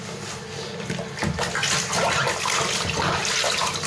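Water splashing and sloshing in a plastic basin as a corgi puppy is washed by hand, irregular and growing louder after about a second and a half.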